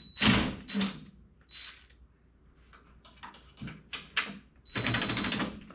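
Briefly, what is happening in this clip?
Cordless drill/driver running in short spurts.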